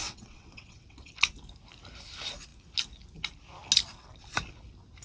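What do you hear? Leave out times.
Close-miked wet chewing of spicy noodle soup (fire champon), with many small mouth clicks and smacks.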